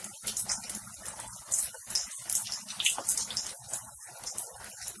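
Potato tikkis frying in very hot oil in a kadhai: a steady sizzle with many small irregular crackles and pops.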